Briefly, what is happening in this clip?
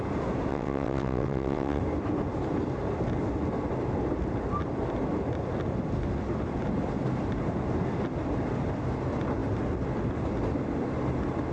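Steady running noise of a Chikuhi Line train heard from on board the passenger car: a constant rumble of wheels on rails at speed, with no breaks or changes.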